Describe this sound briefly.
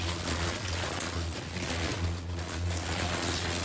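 Paper packing rustling and crinkling as hands dig through a cardboard shipping box and pull out a smaller box, with a steady low hum underneath.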